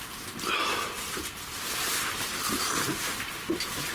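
A man with a cold breathing and sniffing close to the microphone, with a short sharp breath about a second in. Scattered soft steps and knocks as he walks over the ground.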